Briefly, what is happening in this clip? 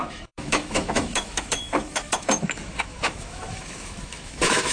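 Sharp metal clinks and taps of tools and steel parts being handled at a truck's leaf-spring hanger and shackle.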